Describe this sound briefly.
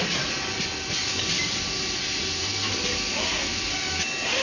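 Running noise from an in-mould-labelling robot working an injection moulding machine.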